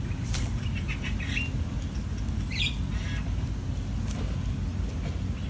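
Bulbul nestlings giving short, high begging chirps in small clusters, over a steady low rumble.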